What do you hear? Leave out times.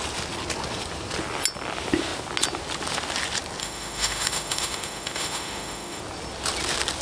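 Rustling and crinkling with a few sharp clicks.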